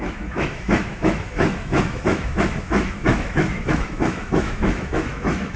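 Steam locomotive exhaust chuffing at an even rhythm of about four beats a second as the train runs, each beat a sharp puff of steam over the steady rumble of the carriage. The beats grow louder and sharper about half a second in.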